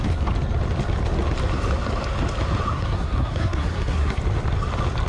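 Electric mountain bike riding over a leaf-covered forest dirt trail: a steady low rumble of the ride with many small clicks and rattles from the tyres and bike over bumps and twigs, and a faint whine coming and going.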